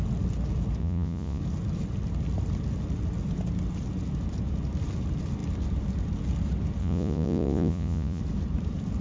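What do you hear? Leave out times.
Steady low rumble of a car driving on a wet road, heard inside the cabin.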